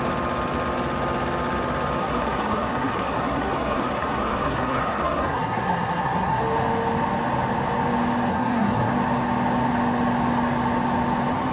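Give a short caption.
Engine-driven water pumps on fire-service trucks running steadily, pumping floodwater out of a flooded underpass.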